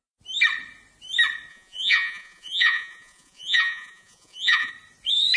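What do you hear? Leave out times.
Golden eagle chick calling over and over.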